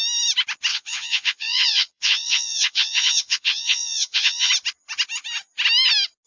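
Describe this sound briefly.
Pied triller (kapasan kemiri) calling noisily: a rapid, near-continuous chatter of short arched notes in quick clusters, broken only by brief gaps.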